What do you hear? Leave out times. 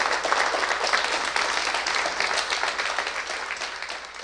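Audience applauding.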